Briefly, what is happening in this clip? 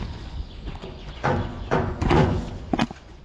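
Handling noise from an arborist's climbing harness and gear: scattered sharp clicks and clinks with short rustles, mixed with footsteps on grass.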